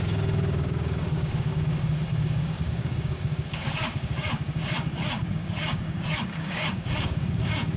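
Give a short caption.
Diesel train rumbling low and steady at the station.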